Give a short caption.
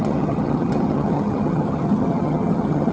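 Interior running noise of a Queensland Rail NGR electric multiple unit: a steady rumble and hum from the wheels and traction equipment, with a few light clicks.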